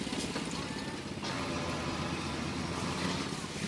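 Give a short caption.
Motorised sugarcane juice press running steadily.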